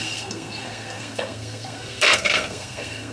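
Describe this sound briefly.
Metal wire frying strainer clinking and knocking against cookware and a plate as it is handled and set down. There are a few light clinks.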